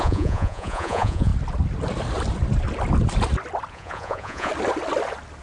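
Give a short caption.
Wind buffeting the microphone over water lapping in the shallows at a rocky shore.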